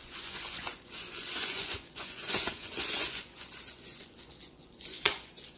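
Bubble wrap crinkling and rustling as hands pull it open, with a few sharp clicks scattered through it.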